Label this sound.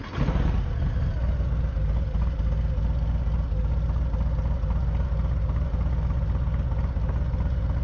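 motorcycle engine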